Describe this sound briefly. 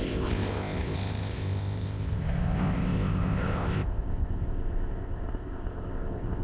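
Side-by-side UTV engine revving, its pitch rising and falling.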